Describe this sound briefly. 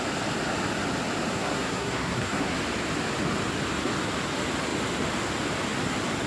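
Muddy floodwater of a swollen river rushing past in a steady, loud torrent.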